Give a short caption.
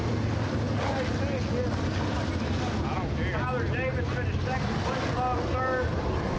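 Dirt-track race car engines running at low speed, a steady low drone throughout, with people's voices over it.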